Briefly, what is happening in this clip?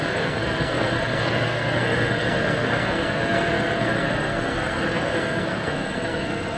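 Steady running noise of a PU sole moulding machine with its rotary conveyor.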